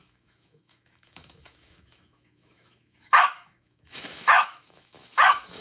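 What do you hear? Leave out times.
A dog barking in short single barks, about a dozen in all, spaced irregularly with brief pauses.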